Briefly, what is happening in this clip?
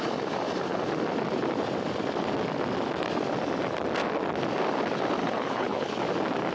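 Motorcycle riding at road speed: steady wind rush over the microphone mixed with the engine and road noise, holding an even level throughout.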